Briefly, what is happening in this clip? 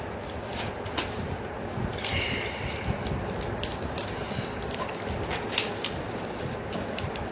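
A sheet of paper being handled and folded by hand, rustling and crackling with scattered sharp crease clicks.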